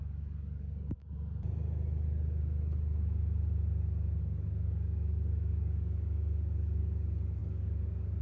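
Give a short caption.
A steady, loud, low machine drone with a constant hum.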